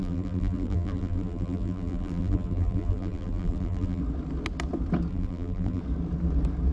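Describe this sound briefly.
A vehicle driving: steady low rumble of engine and road noise.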